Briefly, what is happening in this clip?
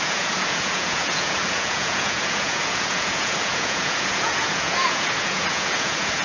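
Steady rushing of a rocky woodland stream tumbling over a small waterfall.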